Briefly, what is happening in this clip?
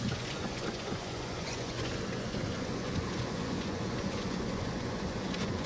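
Heavy hurricane rain falling steadily, heard from inside a vehicle.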